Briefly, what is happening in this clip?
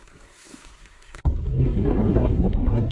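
Wind gusting hard against the microphone outside on open moorland, a loud low rumbling buffet in two long stretches.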